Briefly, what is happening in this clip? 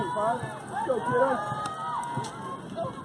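Several people calling out and chattering, with no clear words: shouts and chatter from softball players and spectators.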